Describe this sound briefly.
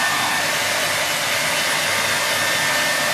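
Hair dryer blowing steadily on a wet Shetland sheepdog's coat after its bath, a constant rushing noise with a faint high whine.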